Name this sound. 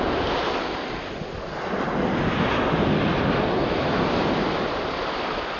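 sea waves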